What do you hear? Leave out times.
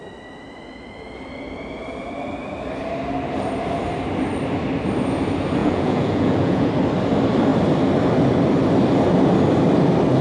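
CAF electric metro train pulling out of the station and accelerating.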